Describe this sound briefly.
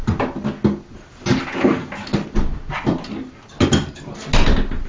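Door lock and handle hardware being worked by hand: a string of irregular clicks and knocks as the newly fitted lock and latch are adjusted.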